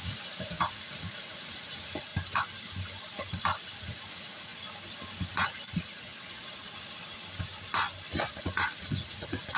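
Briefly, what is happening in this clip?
Wok of chicken feet simmering in sauce with a steady hiss and scattered sharp pops and clicks.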